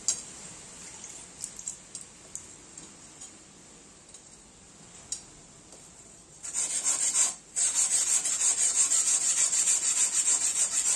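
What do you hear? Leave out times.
Steel tanto blade scraping back and forth on a wet whetstone, a steady gritty rasp of quick strokes, as the tip and yokote ridge are ground to shape.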